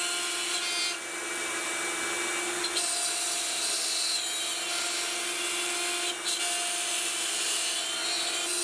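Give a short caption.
Makita trim router on a Onefinity Woodworker CNC machine spinning at speed and milling wood, a steady high whine over cutting noise. The whine fades and returns several times as the bit moves through the cut.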